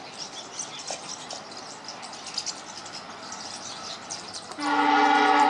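EMD WDP4 diesel-electric locomotive's air horn sounding one loud blast about four and a half seconds in, a chord of several tones that lasts about a second and a half and dips slightly in pitch as it trails off. Before the blast there is only faint background with high insect-like chirping.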